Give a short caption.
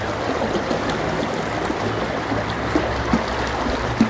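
Shallow river running over stones in a rocky gorge: a steady rushing and rippling of water.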